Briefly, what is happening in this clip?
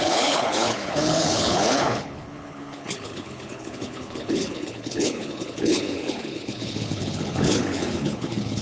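Yamaha Banshee 350's twin-cylinder two-stroke engine, fitted with aftermarket exhaust pipes, being ridden hard: it revs up in quick rising sweeps and falls back again and again.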